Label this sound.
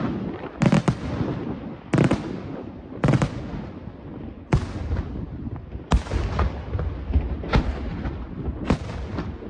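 fireworks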